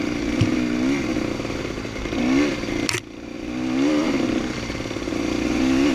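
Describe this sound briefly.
Dirt bike engine revving up and down again and again as the bike is ridden along a rough trail.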